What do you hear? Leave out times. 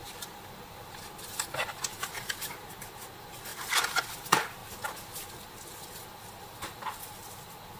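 Scattered light clicks and taps of hands handling small parts and a glue tube on a work mat.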